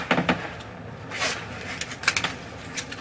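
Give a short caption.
Scattered soft rustles and light clicks from clothing and handling.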